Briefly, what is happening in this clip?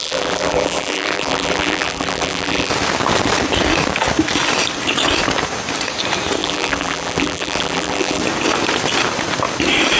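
Close-miked biting and chewing of a sour bilimbi (belimbing wuluh) fruit coated in chili sambal.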